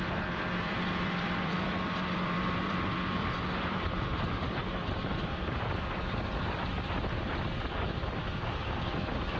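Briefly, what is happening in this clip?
Outboard motor running steadily as a small open boat travels across choppy water, with wind buffeting the microphone.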